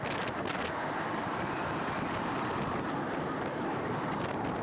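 Loud, steady rushing of wind over a phone microphone on a fast-moving fairground thrill ride.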